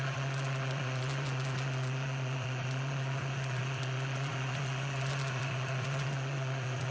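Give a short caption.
Motorcycle engine running steadily under way, its pitch slowly falling as the revs ease off, heard from a camera mounted on the bike. Wind rushes over the microphone throughout.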